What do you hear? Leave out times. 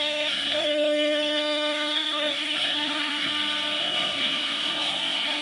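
CNC router spindle running with a steady whine while its bit routes a groove into a solid wood door panel, with a hiss from the cutting.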